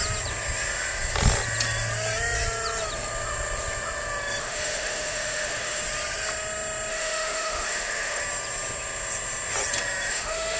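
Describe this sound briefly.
Radio-controlled model excavator's electric motors whining steadily as it digs.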